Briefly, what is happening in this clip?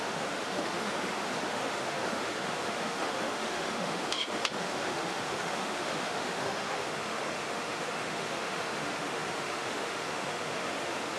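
Steady rush of a shallow rocky stream.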